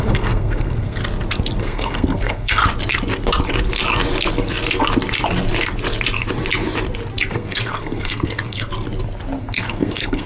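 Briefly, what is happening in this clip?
Close-miked chewing and wet mouth clicks of a person eating rice and chicken curry, with fingers squishing and mixing rice in the curry on a steel plate. The sound is a dense, irregular run of short wet clicks.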